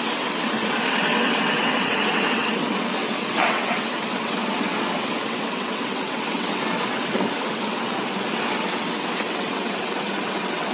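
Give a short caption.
Crane truck's engine running steadily, driving its hydraulic crane, with a few short sharp knocks.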